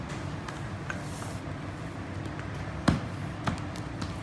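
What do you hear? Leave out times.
Soft taps and thumps of hands and a wooden stamp pressing patir flatbread dough onto a board.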